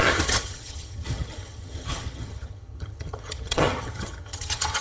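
Hands handling a cardboard trading card box and its foil-wrapped pack on a tabletop. There is a sharp knock just after the start and another about four seconds in, with light clicks and rustling between.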